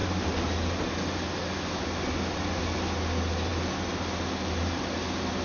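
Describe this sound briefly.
Hyundai Robex 290LC-9 crawler excavator's diesel engine running at a steady working hum while the machine swings and digs.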